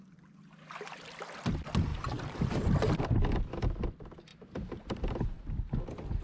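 Fishing kayak being boarded and pushed off a shallow gravel shore: water sloshing against the hull with irregular knocks and scrapes, mixed with wind buffeting the microphone. The noise starts about two seconds in.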